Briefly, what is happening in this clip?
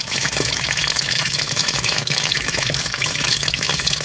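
Steady rush of water churning inside a washing machine drum, unbroken, with a low hum underneath.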